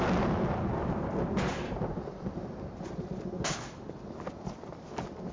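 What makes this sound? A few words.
thunder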